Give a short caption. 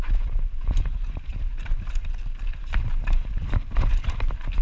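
Radon Slide 150 mountain bike riding down a rough dirt trail: a steady clatter of small knocks and rattles from the chain, frame and tyres over roots and stones, over a low rumble of wind and vibration on the camera.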